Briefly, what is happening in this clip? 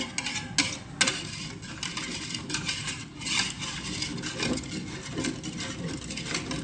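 Wire balloon whisk stirring thin liquid batter in an aluminium pot.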